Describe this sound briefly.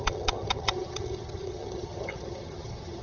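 Pork chops and chili sizzling in pans over a campfire, a steady frying hiss with a low steady hum beneath.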